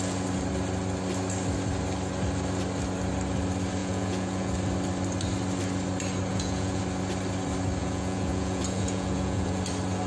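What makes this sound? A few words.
spoon and pan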